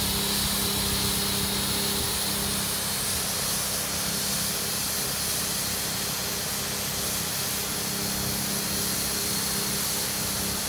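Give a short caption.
Electric inflation pump with its booster pump on, running steadily with a motor hum and rushing air as it fills an inflatable lounger toward its set pressure.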